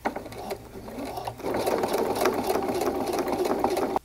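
Domestic sewing machine stitching through plastic boning and fabric: a few light clicks in the first second, then the machine starts slowly and runs steadily from about one and a half seconds in.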